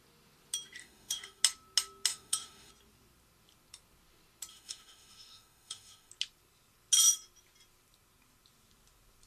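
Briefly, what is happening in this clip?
Clinks and taps of dishes being handled.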